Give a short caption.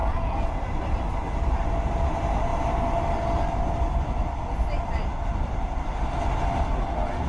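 Class 153 single-car diesel railcar drawing in along the platform, its underfloor diesel engine and wheels growing steadily louder as it comes alongside.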